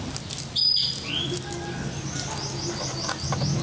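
Birds chirping: a short, loud, high call about a second in, then a quick run of repeated high chirps in the second half.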